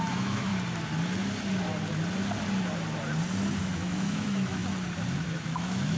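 Demolition derby car engines revving, the pitch rising and falling about once a second as the throttle is worked, with a second engine joining near the end.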